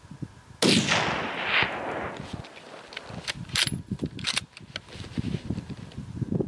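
A single hunting-rifle shot about half a second in, its echo rolling off the surrounding hills for about a second and a half, followed by several sharp clicks and rustling as the rifle is handled.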